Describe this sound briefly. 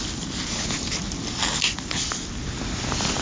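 Footsteps and rustling on snowy ice and inside a fabric ice-fishing shelter: scattered knocks and fabric or zipper-like scrapes.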